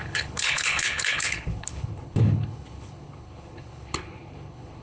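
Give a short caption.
Plastic toy car being handled and taken apart by hand: scattered clicks, rattles and knocks of plastic parts, with small screws and tools set down.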